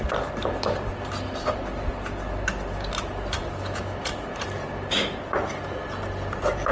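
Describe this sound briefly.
Scattered light clicks and knocks of a BV20 note acceptor's hard plastic housing being handled and wiped with a wet wipe.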